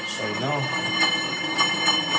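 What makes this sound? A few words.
exercise bike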